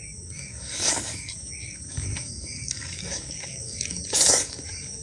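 Steady high chirring of night insects, with two short breathy rushes of noise, one about a second in and a louder one about four seconds in.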